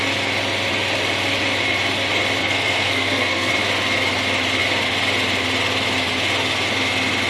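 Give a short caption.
A motor running steadily at constant speed, with a steady high whine over its hum.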